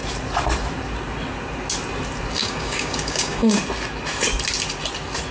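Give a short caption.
Crab leg shells cracking and snapping in the hands, a scatter of sharp clicks and crackles, with the wet sounds of sucking crab meat from the shell.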